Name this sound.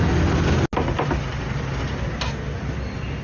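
traffic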